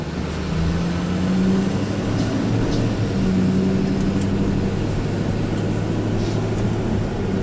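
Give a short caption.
Car engine and road noise heard from inside the cabin while driving. The engine hum rises and falls in pitch a few times as the car speeds up and eases off.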